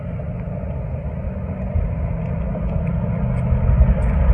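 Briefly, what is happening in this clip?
Car approaching along the street.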